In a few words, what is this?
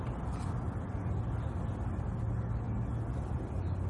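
rumble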